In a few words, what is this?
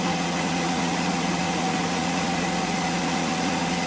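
washing machine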